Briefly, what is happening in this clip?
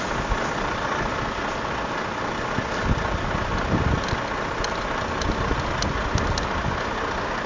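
Volvo FH truck's diesel engine running as the rig with its refrigerated semi-trailer manoeuvres, with low swells in the engine sound now and then.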